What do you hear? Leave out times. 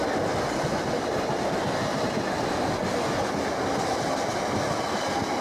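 Container freight train wagons, mostly empty flats, rolling past at speed: a steady noise of wheels on rails with clattering over the track.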